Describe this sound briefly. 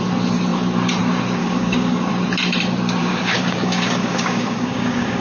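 Steady low electrical hum of running aquarium equipment.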